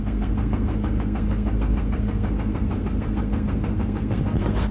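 Ford 5.4L Triton V8 idling at operating temperature with a fast, even knock running through it. Its oil pressure is falling as it warms, and the owner is unsure whether the knock is rod knock. A couple of light clicks come near the end.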